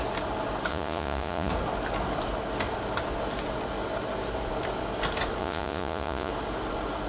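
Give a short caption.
Home-movie projector running: a steady mechanical drone of motor and film transport, with scattered sharp clicks.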